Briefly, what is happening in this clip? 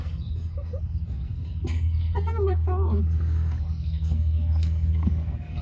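A horse crunches hay as it pulls at a hay bag, over a steady low hum.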